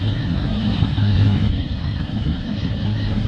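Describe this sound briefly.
John Deere combine harvester running steadily under load while cutting wheat: a continuous engine drone with a strong low hum and a steady hiss above it.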